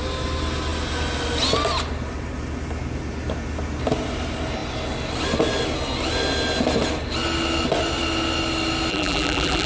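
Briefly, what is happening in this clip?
Cordless drill/driver driving long wood screws into stacked 2x10 pine boards: the motor whines in runs that shift in pitch, with several sharp clicks along the way.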